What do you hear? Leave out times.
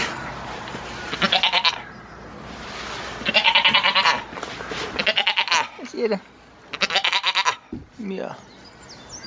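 Goats bleating up close.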